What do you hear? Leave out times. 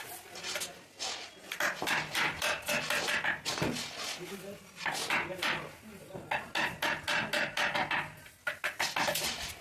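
Hammer striking a wood chisel to cut a joint in a wooden window frame: runs of rapid sharp knocks with short pauses between.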